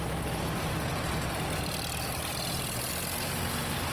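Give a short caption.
Engines of antique farm tractors running at low speed as they drive past one after another, a steady low drone.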